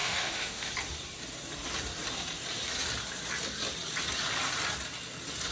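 Tyco HO-scale slot cars running on a plastic track: a steady hissing whir with scattered light clicks and rattles.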